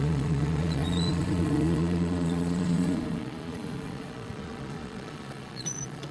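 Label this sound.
4x4 engine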